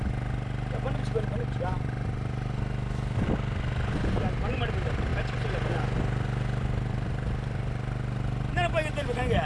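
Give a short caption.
A small engine on the fishing boat running at a steady idle, a constant low hum throughout. Men's voices call out briefly now and then over it.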